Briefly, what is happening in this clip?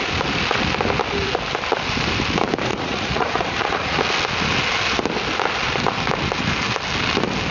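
Aerial firework shells bursting in a rapid, continuous barrage.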